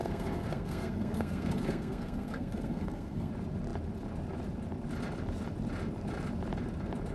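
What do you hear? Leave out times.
Vehicle cabin noise as it rolls slowly down a paved ramp: a steady low rumble of engine and tyres, with scattered light clicks and rattles.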